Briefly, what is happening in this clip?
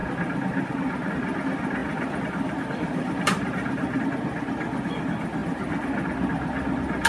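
Bendix 7148 washing machine running its main wash, a faint steady motor hum with a handful of short, sharp clicks at irregular intervals.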